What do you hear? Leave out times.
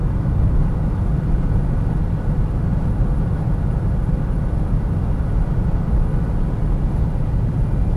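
Steady low rumble of tyre and road noise heard inside a car's cabin while cruising at about 120 km/h on a highway.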